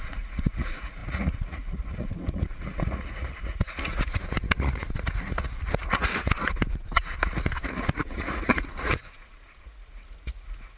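Rumbling and knocking of an action-camera housing being jostled at close quarters, with many sharp knocks over a low rumble. It drops suddenly to quieter rustling about nine seconds in.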